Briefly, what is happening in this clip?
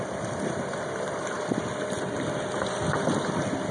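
Boat engine running at low speed, a faint steady hum.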